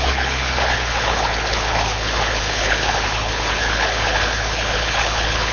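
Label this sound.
tractor engine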